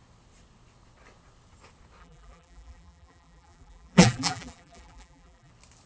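A thrown SOG Voodoo Hawk tomahawk hits and sticks in a plywood board, making one sharp, loud impact about three and a half seconds in, with a quick smaller knock right after.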